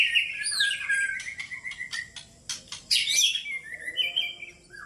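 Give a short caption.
White-rumped shamas (murai batu) singing against each other: dense runs of fast whistled notes, slurred glides and chirps, mixed with harsh rasping calls, in bursts separated by short pauses.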